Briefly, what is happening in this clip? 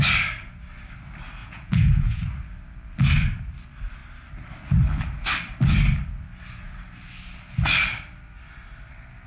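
A series of sharp snaps and thumps from a taekwondo pattern being performed: the uniform cracking with each fast strike and kick, and feet stamping and landing on the floor, including the landing from a jump.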